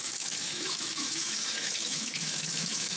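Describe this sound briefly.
Tap water running steadily into a sink and splashing over the metal halves of an N scale locomotive chassis as they are scrubbed with a toothbrush, with a few small ticks of brush and metal.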